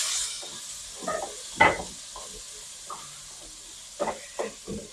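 Ground beef sizzling in hot oil in a steel pot, loud at first and dying down over the first second to a quieter sizzle. A metal spatula scrapes and knocks against the pot several times as the meat is stirred.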